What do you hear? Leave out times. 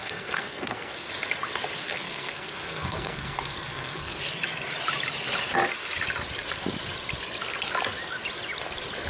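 Handheld shower head spraying water over plastic vacuum-cleaner parts into a plastic bucket: a steady hiss and splash, with small knocks now and then as the parts are handled.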